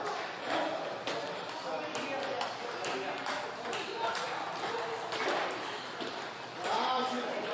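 Table tennis balls clicking irregularly off paddles and tables, several sharp knocks a second, the loudest about five seconds in.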